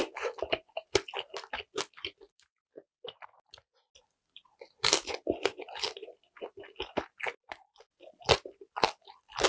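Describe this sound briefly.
Close-miked chewing and biting of large Korean mandu dumplings, some air-fried with crisp skins: wet, crackly mouthfuls in four bouts of chewing separated by short pauses.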